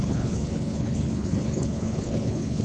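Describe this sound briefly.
A steady low motor drone with several even hum tones that holds at the same level, with no change in pitch or rhythm.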